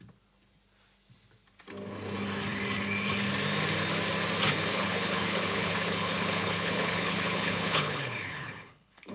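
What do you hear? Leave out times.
Blender jar mounted on a stand mixer's base, blending a thick chickpea mixture for hummus. After a few light clicks as the lid goes on.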